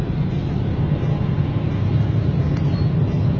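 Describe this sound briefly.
Road traffic heard from inside a car.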